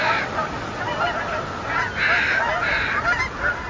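A flock of geese calling, with many short honks overlapping continuously.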